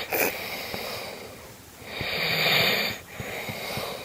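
A dog breathing faintly close to the microphone: two short breaths right at the start and a longer, soft breath a little past the middle.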